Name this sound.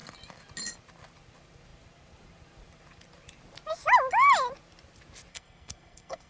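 dog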